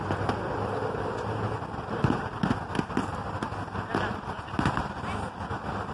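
Padded foam weapons striking shields and bodies in a mock melee: about seven sharp whacks in quick, uneven succession, starting near the middle, over a low steady outdoor background.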